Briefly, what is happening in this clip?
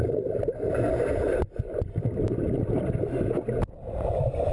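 Scuba divers' regulator bubbles gurgling underwater, heard through a submerged camera. The sound is muffled and continuous.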